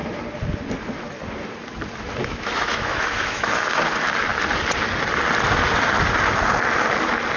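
Mountain bike rolling along a dirt trail: tyres crunching and rattling over the ground, picking up in volume about two and a half seconds in.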